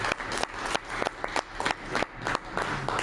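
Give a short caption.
Audience applauding to welcome a speaker.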